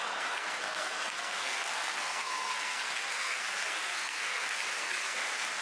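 A large audience applauding, a dense, steady clapping that holds at an even level.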